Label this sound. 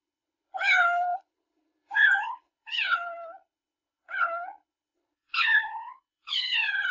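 cat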